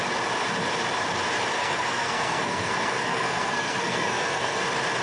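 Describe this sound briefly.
Train running at speed along the line, heard from inside: a steady rumble of wheels on rails with a faint steady whine over it.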